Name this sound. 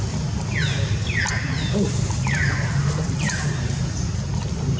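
macaque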